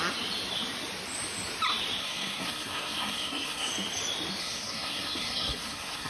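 Newly hatched ducklings peeping in a run of short, high calls that slide in pitch, with a louder short call from the brood or the mother duck about one and a half seconds in.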